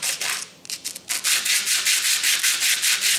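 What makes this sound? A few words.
hand sanding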